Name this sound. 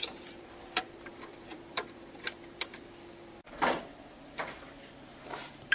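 cable connector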